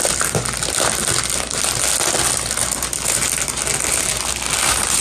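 Plastic packaging crinkling and rustling in irregular crackles as a plastic-wrapped diamond painting kit and its packets of drills are handled.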